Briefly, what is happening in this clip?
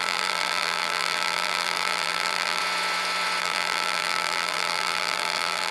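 Film projector running steadily: the even whirr and clatter of its motor and film transport, with no change.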